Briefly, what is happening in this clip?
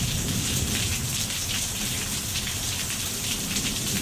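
Steady downpour of rain, with low rolls of thunder.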